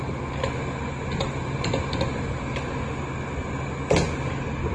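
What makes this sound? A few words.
computer keyboard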